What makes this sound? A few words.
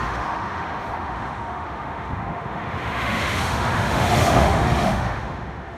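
truck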